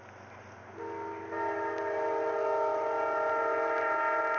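Approaching Metro-North train sounding its air horn in one long blast: a lower note starts about a second in, the full multi-note chord joins half a second later, and it holds about three seconds before cutting off sharply. A low steady rumble of the train runs underneath.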